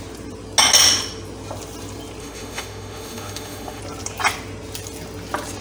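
Hands kneading olives into soft bread dough in a glass mixing bowl: quiet handling of the dough with a few light knocks against the glass. There is a single loud clatter of kitchenware about half a second in.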